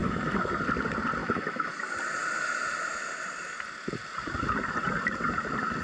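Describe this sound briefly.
Scuba diver breathing through a regulator underwater, heard through the camera housing.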